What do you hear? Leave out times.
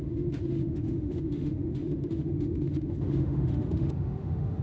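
Steady in-flight cabin noise of a Boeing 737-800, engines and airflow with a strong hum and scattered clicks.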